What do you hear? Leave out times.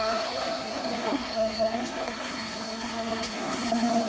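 Small RC model boat motor driving a 1/10-scale pontoon boat's scale outboard, running with a steady high whine over water swish.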